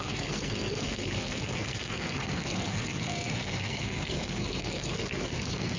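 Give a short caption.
Fountain water splashing and trickling steadily.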